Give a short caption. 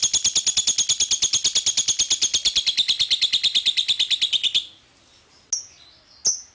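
Fischer's lovebird singing its long 'ngekek'.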